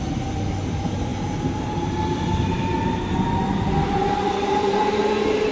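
Train running on the track with a rumble and a whine that rises slowly in pitch.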